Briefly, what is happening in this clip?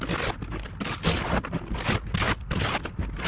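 Snow shovel scraping and chopping at packed snow and ice, with boots crunching on the snow close by: a quick, irregular run of scrapes and crunches.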